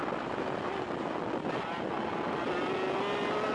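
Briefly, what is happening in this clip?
Onboard sound of a 250cc twin-cylinder two-stroke VM superkart engine at racing speed.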